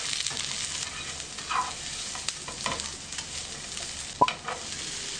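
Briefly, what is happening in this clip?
Chopped peppers and onions sizzling in hot oil in a frying pan while a spatula stirs them, with scattered clicks and scrapes against the pan.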